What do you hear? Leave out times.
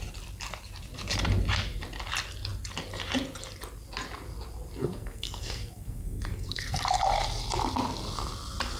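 Close-miked chewing and biting of mutton botti (tripe) curry, with many short wet clicks.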